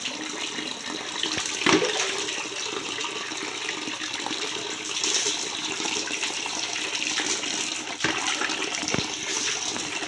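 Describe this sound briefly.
Steady running and splashing water as a wet dog is rinsed with water poured from a plastic dipper, with a few short, sharper splashes or knocks standing out now and then.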